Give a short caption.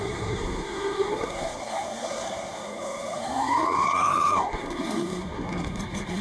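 FPV racing quadcopter's brushless motors and propellers, heard from the onboard camera.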